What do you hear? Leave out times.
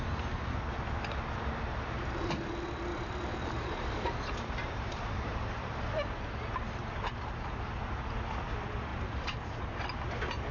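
Heavy rotator tow truck's diesel engine idling steadily, with a few sharp metal clinks from hooks and chains being rigged.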